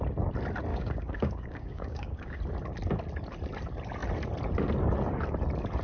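Water splashing and trickling off a kayak paddle, a stroke about every second and a half, over a low rumble of moving water and air.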